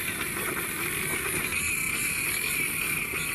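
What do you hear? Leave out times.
Plastic toy semi-truck with a loaded car-carrier trailer pushed by hand along the floor, its plastic wheels rolling with a steady noise and a few sharp clicks and knocks.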